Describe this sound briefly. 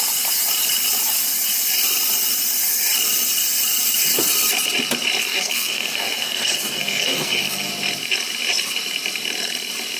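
WMF fully automatic coffee machine at work: a few clicks.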